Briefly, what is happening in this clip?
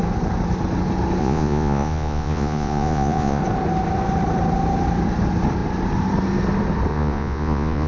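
Sodi go-kart's engine running at racing speed, heard from on board, its pitch rising and falling as the kart brakes into and accelerates out of corners, over a steady low rumble.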